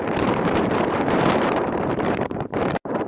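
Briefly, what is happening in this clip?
Wind rushing over the microphone outdoors, a steady noisy roar with no clear pitch.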